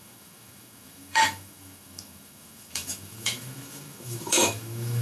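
A wooden spoon and fork knocking sharply against a steel pot and a glass baking dish while minced-meat filling is spooned into fried eggplants, four knocks in all. A low hum comes in near the end.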